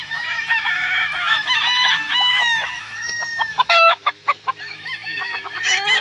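Many tethered gamecocks crowing and clucking, their calls overlapping, with a louder burst of calls close by about halfway through and another near the end.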